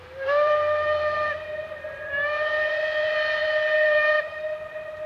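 Steam locomotive's whistle blown twice: a short blast of about a second, then a longer one of about two seconds. Each blast slides up in pitch as it opens.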